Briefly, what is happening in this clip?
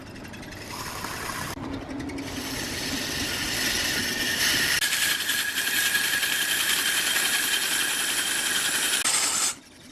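Wood lathe turning, with a gouge cutting the spinning wood in a steady scraping, whirring cut.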